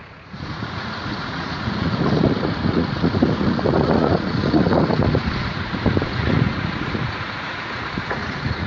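Concrete pump truck's engine running steadily, with wind on the microphone. It starts about half a second in and is loudest in the middle.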